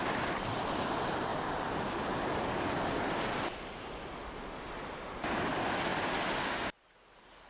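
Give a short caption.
Ocean surf breaking, a steady rush of wave noise with wind on the microphone.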